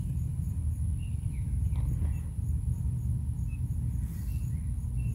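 Outdoor garden ambience: insects chirping in a steady, evenly repeating high pulse, with a few faint short bird chirps, over a low rumble of wind or handling noise on the microphone.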